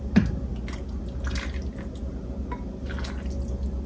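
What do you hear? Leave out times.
Soup being ladled from a glass pot into a ceramic bowl: broth pouring and dripping, with a few sharp clinks of the ladle against the pot.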